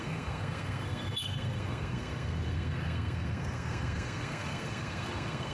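Steady low rumble of road traffic, with one short high-pitched beep about a second in.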